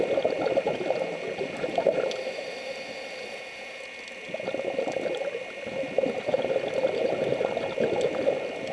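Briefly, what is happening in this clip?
A scuba diver's breathing heard underwater.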